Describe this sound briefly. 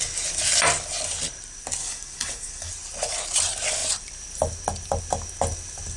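Wooden spatula stirring spices frying in oil in a non-stick wok, with a light sizzle.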